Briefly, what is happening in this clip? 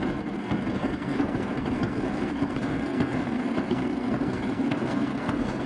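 Toboggan sled running fast down a steel slide track: a steady, loud rumble with rapid clattering clicks throughout.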